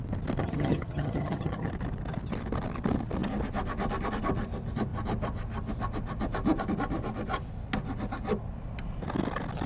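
Hand file rasping back and forth over the cut edge of a half-inch aluminum plate in quick repeated strokes, rounding off a sharp corner. There is a short pause about eight and a half seconds in.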